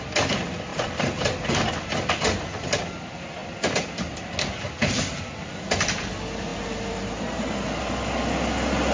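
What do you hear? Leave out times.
Mack LR garbage truck with a McNeilus Meridian body and Curotto Can arm.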